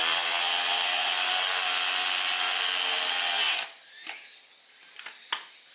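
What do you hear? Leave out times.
Hand-held electric starter spinning the Kyosho engine buggy's glow-plug engine: a short burst.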